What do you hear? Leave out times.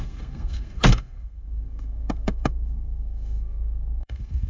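Inside a car with the engine running.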